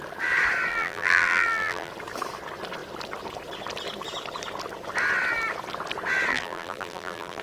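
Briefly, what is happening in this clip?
Birds calling in short clusters of quick calls.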